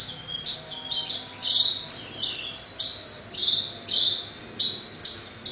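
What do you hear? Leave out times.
Caged songbird singing without pause: a fast, varied stream of sharp, high chirps and short trilled phrases.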